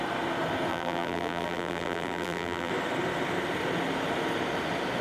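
Steady, even background din of a busy model-exhibition hall, with no single sound standing out.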